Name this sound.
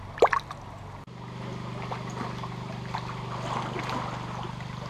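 river water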